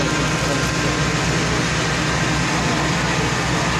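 A large engine running steadily: a constant low drone with a wash of noise over it, not changing in pitch or level.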